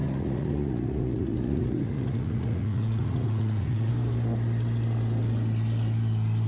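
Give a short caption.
Mitsubishi Pajero's 3.0-litre V6 engine running at steady low revs as the truck creeps up a steep forest slope on a winch line.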